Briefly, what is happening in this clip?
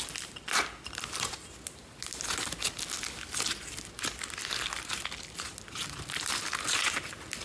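Sticky slime being squeezed, stretched and folded by hand.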